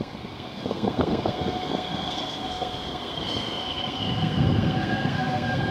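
NS double-deck electric train moving slowly through the station: a high whine that slowly falls in pitch, with further steady tones from the running gear. A low rumble builds near the end.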